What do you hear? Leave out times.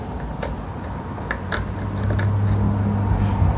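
Steel scribing tool ticking and scratching as it is worked around the edge of a pearl inlay on a wooden fingerboard, in scattered light clicks.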